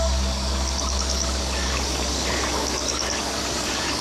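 Shallow stream water running over stones, with a low steady hum that stops near the end. A short, high, rapid call of about five pulses repeats roughly every two seconds.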